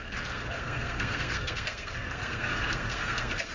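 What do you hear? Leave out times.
Running commercial laundromat washers and dryers make a steady, loud noise with clicking at a machine's controls.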